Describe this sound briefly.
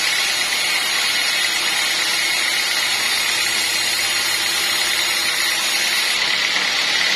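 Band sawmill running, its blade cutting through a teak log: a steady machine noise with a steady high whine over it.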